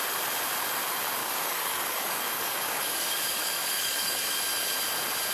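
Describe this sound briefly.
Zip line trolley running fast along the steel cable.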